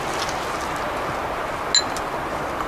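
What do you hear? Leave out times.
A metal ladle clinking against a cooking pan and a metal mug as hot chocolate is ladled out. About eight sharp, briefly ringing clinks are scattered over a steady low hiss.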